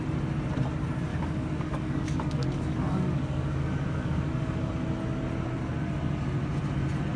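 Tractor and large square baler running steadily while baling straw, heard from inside the tractor cab as a constant low drone.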